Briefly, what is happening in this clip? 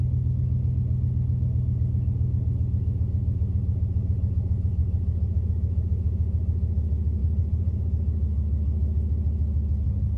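The engine of a 2019-or-later Ram 1500 pickup idling steadily, with a low rumble.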